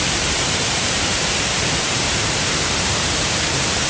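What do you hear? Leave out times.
Steady rush of the Jägala waterfall, water pouring over the falls in an even, unbroken roar.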